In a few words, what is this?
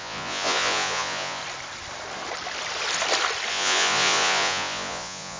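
waves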